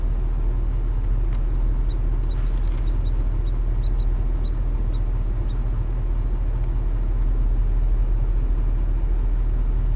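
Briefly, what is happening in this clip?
Steady low rumble of wind on the microphone.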